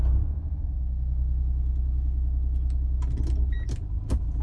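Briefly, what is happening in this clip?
1995 Honda Acty van's small three-cylinder engine idling.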